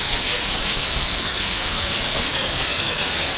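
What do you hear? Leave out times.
FR-210 slitter rewinder running, BOPP tape film feeding through and winding onto narrow rolls on the rewind shafts, heard as a loud, steady, even hiss.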